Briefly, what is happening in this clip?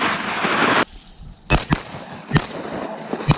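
Shotgun volley from two hunters shooting at passing ducks.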